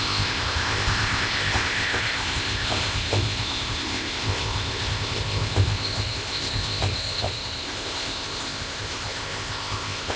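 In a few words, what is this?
train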